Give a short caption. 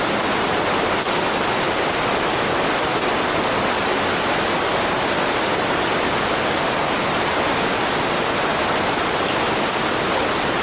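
Steady rain, an even hiss with a few faint drop ticks. It is played as a calming ambience track that masks subliminal affirmations.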